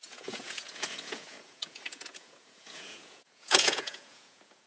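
Brief scuffle in a car's front seats: clothing rustling against the seats with small bumps and clicks, and a louder burst of rustling a little under four seconds in.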